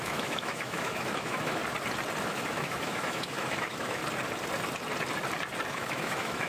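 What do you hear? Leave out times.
Heavy rain pouring onto roofs and streaming off the eaves: a steady, dense hiss.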